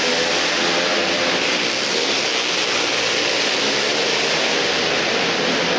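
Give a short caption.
Several racing quads (ATVs) running laps together on an indoor dirt track, their engines blending into one loud, steady drone with overlapping pitches that rise and fall as the riders work the throttles.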